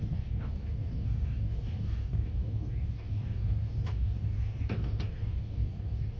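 Passenger train running along the line, heard from inside the carriage: a steady low rumble of wheels on rails, with a few sharp clicks about four and five seconds in.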